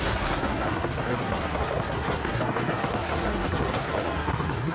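Steady rain falling, heard from inside a tent, with the odd sharper drop landing now and then.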